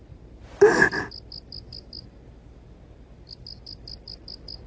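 Crickets chirping in quick, even trains of about five chirps a second, with a pause of about a second between the runs. About half a second in, a brief louder sound cuts across them.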